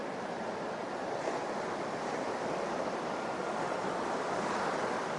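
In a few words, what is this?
ocean surf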